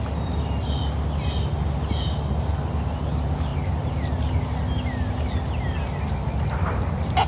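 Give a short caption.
Outdoor farmyard ambience: birds chirping and calling throughout over a steady low rumble of wind.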